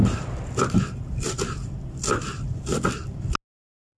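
Kitchen knife chopping leafy herbs on a wooden cutting board: irregular knocks of the blade on the board, some in quick pairs. The sound cuts off abruptly about three and a half seconds in.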